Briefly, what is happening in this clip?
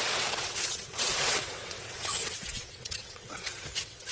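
A small dog sniffing hard in a wood pile, hunting for a rat.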